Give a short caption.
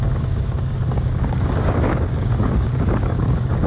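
Car driving, heard from inside the cabin: a steady low engine and road rumble with wind noise over it.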